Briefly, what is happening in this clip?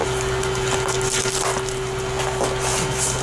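Unpacking a boxed portable laptop table: scattered rustles, scrapes and sharp clicks of the carton, carry strap and wrapping being handled and opened.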